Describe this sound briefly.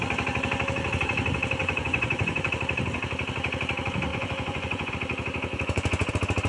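Diesel power tiller engine running steadily under load as the machine churns through a flooded paddy field, its note swelling unevenly now and then.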